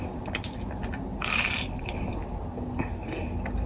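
A person chewing a bite of toast with the mouth closed, with a few faint crunches, the clearest about one and a half seconds in.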